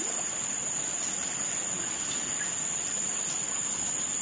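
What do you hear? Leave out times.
Steady high-pitched drone of insects chirring in the surrounding vegetation, unchanging throughout.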